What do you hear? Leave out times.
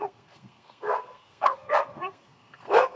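A dog barking.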